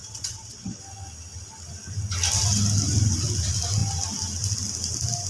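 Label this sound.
frying oil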